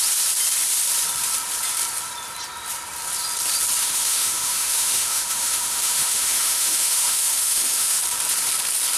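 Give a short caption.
Outdoor background hiss that swells and fades.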